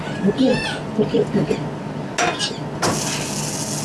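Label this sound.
frying pan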